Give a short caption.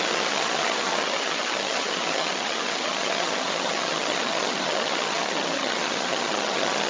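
Waterfall: a large volume of water cascading down over rocks into churning white water, making a loud, steady rush.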